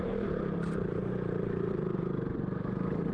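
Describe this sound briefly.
KTM RC 200's single-cylinder four-stroke engine running while the bike is ridden, holding a fairly steady pitch. There is one sharp click late on.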